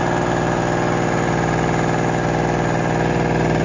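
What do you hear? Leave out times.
Vigotech GG950DC-Plus small portable petrol generator running steadily at an even speed.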